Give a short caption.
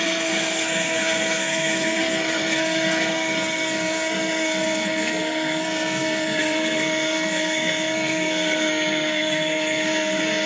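A single long, steady horn note sounding in the stadium over crowd noise, celebrating a goal.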